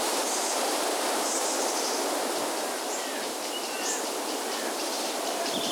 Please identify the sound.
Wind in forest with crows
In the sound recording we hear crows in the forest through which the wind blows